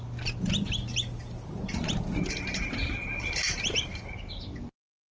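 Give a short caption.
Wild birds calling around a seed feeder: scattered short chirps.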